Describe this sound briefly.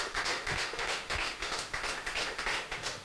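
A small congregation applauding.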